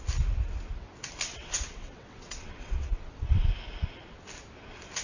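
YJ 3x3 speedcube being turned rapidly by hand: irregular sharp plastic clicks as its layers snap round, with a few dull low bumps as it is handled.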